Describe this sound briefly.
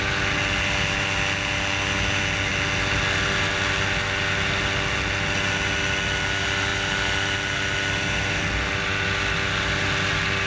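Engine and propeller of a float-equipped ultralight trike (motorized hang glider) running at a steady cruise in flight, with rushing wind on the microphone.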